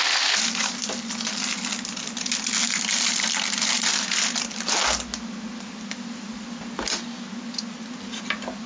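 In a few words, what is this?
bread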